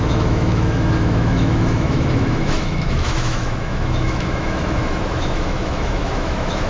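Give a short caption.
Interior of a Nova LFS hybrid-electric city bus: it stands with a low hum.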